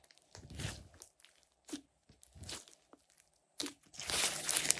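Thick glossy slime squished by fingers, a few soft separate squelches. About four seconds in it is pulled and stretched and gives a louder, denser run of crackling clicks and pops.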